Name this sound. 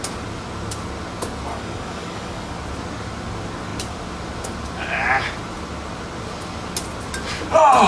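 cry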